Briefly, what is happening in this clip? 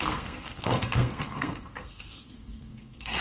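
Dry, brittle glam soap being cut, crunching and crackling in a steady run of irregular sharp clicks.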